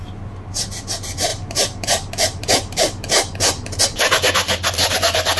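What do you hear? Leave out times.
Lemon being zested on a flat fine-toothed hand grater.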